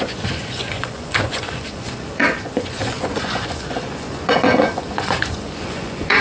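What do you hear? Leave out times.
Round chocolate bonbons set down one at a time on a ceramic plate, making sharp, light clicks at irregular intervals as they knock against the plate and each other. Some of the clicks come in quick pairs or small clusters.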